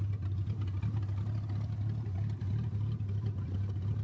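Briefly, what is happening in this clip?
A 1982 Toyota Cressida's engine idling steadily, heard with the hood open, after restarting from a stall.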